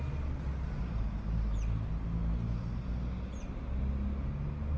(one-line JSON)
{"title": "Blvd. Mariano Escobedo Ote., León Moderno, León, Gto., Mexico - Tráfico en Mariano Escobedo en el primer día de fase 3 de COVID-19.", "date": "2020-04-21 14:07:00", "description": "Traffic in Mariano Escobedo on the first day of phase 3 of COVID-19.\nThis is a boulevard with a lot of traffic. Although there are several vehicles passing in this quarantine, the difference in vehicle flow is very noticeable.\n(I stopped to record while going for some medicine.)\nI made this recording on April 21st, 2020, at 2:07 p.m.\nI used a Tascam DR-05X with its built-in microphones and a Tascam WS-11 windshield.\nOriginal Recording:\nType: Stereo\nEste es un bulevar con mucho tráfico. Aunque sí hay varios vehículos pasando en esta cuarentena, sí se nota mucho la diferencia de flujo vehicular.\n(Me detuve a grabar al ir por unas medicinas.)\nEsta grabación la hice el 21 de abril 2020 a las 14:07 horas.", "latitude": "21.11", "longitude": "-101.67", "altitude": "1794", "timezone": "America/Mexico_City"}